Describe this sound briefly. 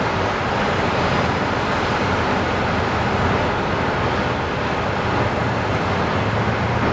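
Diesel engine of a Volvo demolition excavator running steadily, a continuous low mechanical rumble.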